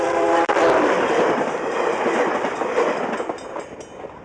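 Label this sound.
train horn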